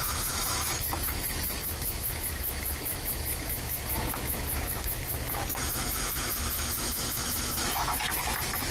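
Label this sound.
cricket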